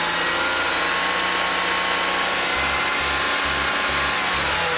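BMW E39 528i's 2.8-litre inline-six engine running above idle, its pitch drifting slightly.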